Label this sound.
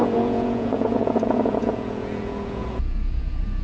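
car engine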